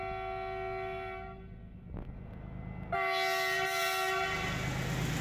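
Diesel locomotive horn sounding two long blasts as a freight train approaches. A short click comes between the blasts. The second blast is louder and joined by the growing rumble of the engine and wheels as the train nears.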